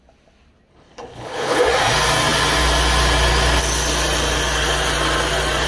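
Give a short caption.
Scattered light clicks and taps of wooden handle scales, pins and clamps being handled over a low steady hum.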